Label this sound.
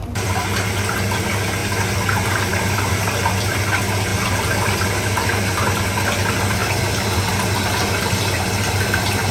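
water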